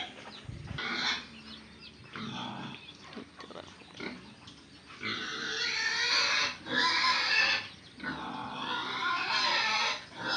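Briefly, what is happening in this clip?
Pigs and chickens in a pen.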